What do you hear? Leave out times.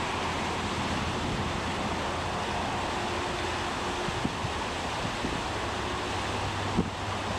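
EMD SD39-M2 diesel locomotive approaching with a container freight train.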